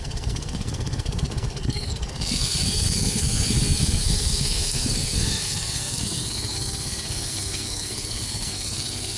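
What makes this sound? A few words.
fishing reel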